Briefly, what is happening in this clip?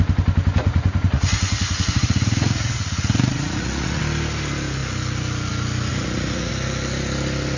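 Polaris Ranger UTV engine idling close by.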